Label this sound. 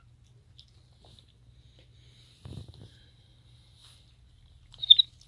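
paper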